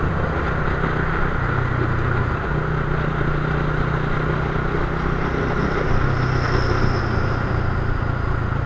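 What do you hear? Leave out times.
Suzuki Raider 150 carburettor motorcycle engine running under way, its note stepping up and down in pitch several times as throttle and gears change, with steady wind and road hiss.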